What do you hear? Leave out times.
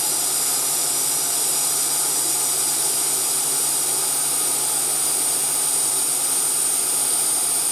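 TIG (GTAW) welding arc on thin titanium sheet with argon shielding, running at about 35 to 40 amps as the weld is laid along the joint.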